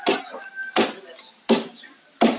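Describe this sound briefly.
Axe chopping into a felled, dead agarwood log.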